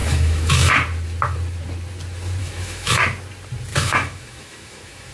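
Kitchen knife chopping an onion on a wooden cutting board: a handful of irregular sharp knocks of the blade through the onion onto the board, stopping about four seconds in. A low hum runs underneath the chopping.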